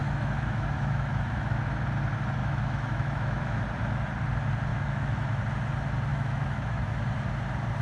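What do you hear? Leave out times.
Bizon combine harvester's diesel engine winding up into its working revs.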